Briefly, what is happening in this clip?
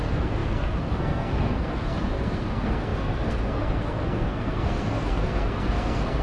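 City street ambience with a steady low traffic rumble.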